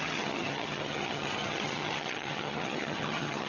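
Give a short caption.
Steady background noise of a hawker centre dining area, an even wash of room noise with no clear voices.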